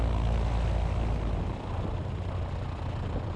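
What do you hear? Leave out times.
Light propeller aircraft engine running with a steady drone, fading gradually.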